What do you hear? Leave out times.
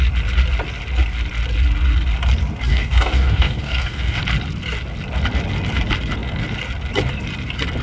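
Bicycle ridden over a rough, cracked concrete road: scattered rattles and clicks from the bike over a steady low rumble of wind on the microphone.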